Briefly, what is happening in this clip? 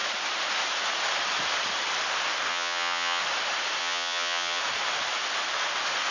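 Heavy storm rain in high winds: a loud, steady hiss that goes on without a break.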